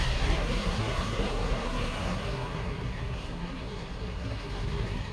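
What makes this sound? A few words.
ambient noise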